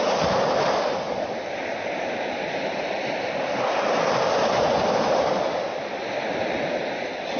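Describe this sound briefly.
Ocean surf breaking and washing up a sandy beach.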